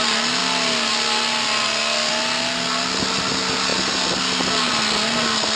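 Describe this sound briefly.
Electric random orbital sander running while sanding an epoxy-resin and redgum table top. It makes a steady motor hum that wavers a little in pitch as the pad is pressed and moved over the surface.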